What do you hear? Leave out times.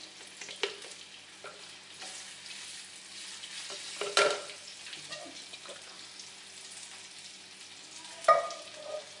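A spoon scraping and knocking a few times in an empty non-stick pot as oil is spread over its base, over a steady low background hum.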